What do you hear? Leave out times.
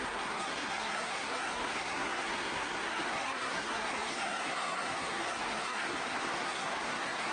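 Steady, even rushing background noise in the open air.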